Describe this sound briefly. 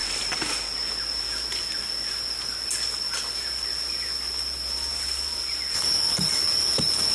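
Forest insects keeping up one steady, high-pitched drone.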